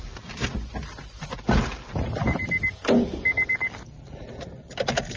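A car's warning chime beeps in two quick runs amid rustling and handling noise. A sharp thump comes about three seconds in, and a few clicks near the end.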